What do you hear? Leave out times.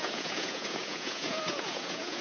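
Sled sliding fast downhill over snow.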